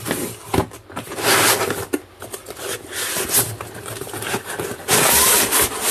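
Cardboard box being handled and slid open, cardboard scraping against cardboard. A few light knocks come first, then a short scrape about one and a half seconds in, and a louder, second-long scrape about five seconds in.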